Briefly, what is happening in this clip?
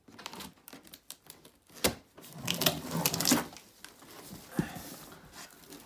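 Knife slitting the packing tape along the seam of a cardboard box.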